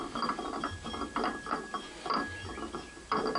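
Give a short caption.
A hand-turned potter's banding wheel spinning, rattling and clicking as it turns, in several spells with short pauses between, with a thin steady whine under the clicks.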